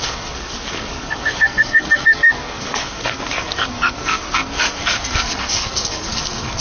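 A dog whimpering: a quick run of about eight short, high whines that grow louder, followed by fainter scattered whines. Steps crunch on the gravel path throughout.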